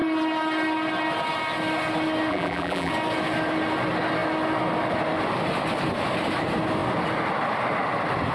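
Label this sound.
passing train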